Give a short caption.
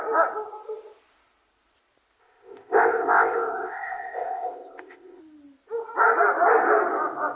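Dogs barking in three bouts of rapid barks.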